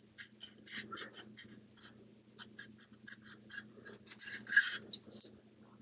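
Sharpie felt-tip marker scratching across cardstock in short, quick strokes, faint, as it traces around the edge of a cut-out paper template.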